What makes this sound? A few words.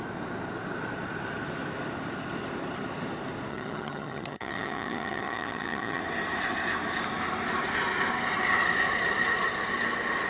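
engine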